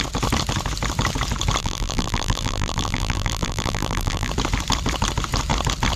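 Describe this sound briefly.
Small electric motor of a homemade model juice machine spinning a can of water, with a dense, steady rattle.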